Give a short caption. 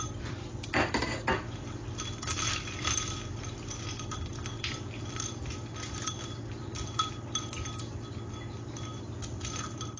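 Ice cubes clinking against a glass bowl as thin boiled pork slices are stirred in ice water with chopsticks: scattered light taps and glassy clinks.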